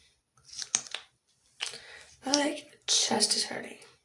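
Short scraping and squishing handling sounds as a mascara wand is worked in and out of its tube, four or so brief bursts, mixed with short mumbled vocal sounds.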